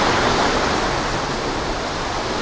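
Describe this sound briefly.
Ocean surf.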